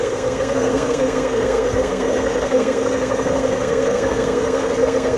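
Chinese mini lathe running steadily, its motor and drive giving an even hum while it takes light finishing passes on an aluminium part.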